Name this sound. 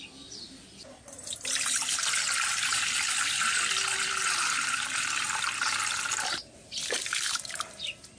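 pouring water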